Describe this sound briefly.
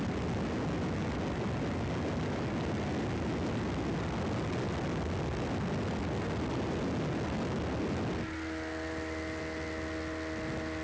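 1960 Mercury Merc 700 two-stroke outboard driving a boat at speed, its note buried in a loud rush of wind and water.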